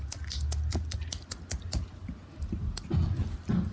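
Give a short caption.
Slime being squeezed and poked in the hand, giving a rapid run of sharp clicks and pops as air pockets burst.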